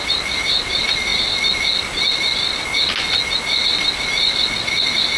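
Insects chirping in a steady, rapidly pulsing trill, with one sharp click a little past halfway.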